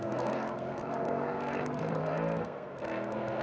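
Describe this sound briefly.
Drift car engine held at high revs, its pitch slowly climbing.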